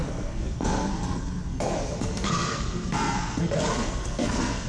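Pickleball paddles hitting a plastic ball on nearby courts: a series of sharp pops at irregular intervals, each ringing briefly in the large hall, over a steady low rumble.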